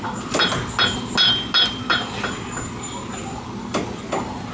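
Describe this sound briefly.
Light handling noise from greasing a bike fork's upper tubes: scattered soft taps and clicks.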